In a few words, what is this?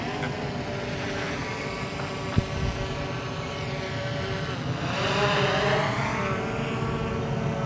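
drone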